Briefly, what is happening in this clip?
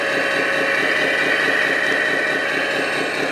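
Radio-controlled hydraulic model excavator (a Hitachi Zaxis 330) at work: a steady, fast-pulsing engine-like drone with a high whine that sags in pitch and recovers several times as the arm and bucket take load, and one small click late on.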